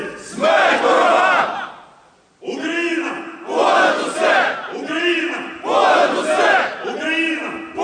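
Call-and-response chant: one man shouts a slogan in Ukrainian and a large group of men answers in a loud unison shout, four times over.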